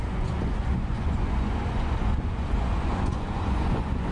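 A car on the move: a steady low rumble of engine and road noise.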